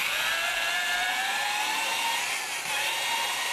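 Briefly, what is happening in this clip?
Annular cutter trimming the steel muzzle of an AR-180B rifle barrel down to a threadable shank.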